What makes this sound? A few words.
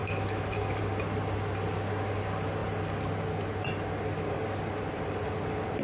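cooking pot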